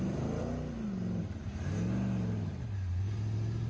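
Modified off-road challenge truck's engine revved hard twice, its pitch rising and falling each time, then settling to a steady note near the end.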